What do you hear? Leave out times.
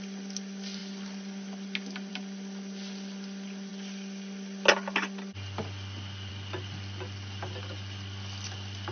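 Shami kabab patties shallow-frying in oil.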